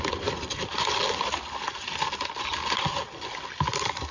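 Lay's Wavy barbecue potato chips being chewed: irregular crisp crunches and crackles.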